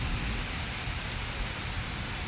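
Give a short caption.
Rain falling steadily on trees and leaves: a dense, even hiss.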